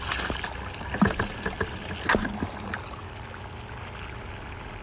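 A plastic bucket with a wire handle being handled, with water sloshing in it: a few sharp clicks and knocks over about the first three seconds, the loudest near one and two seconds in, then only a steady low background.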